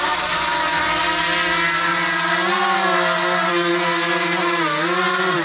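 Quadcopter drone flying overhead, its propellers giving a steady multi-tone whine that dips in pitch and comes back up about five seconds in as the motors change speed.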